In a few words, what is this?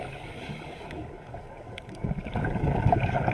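diver's bubbles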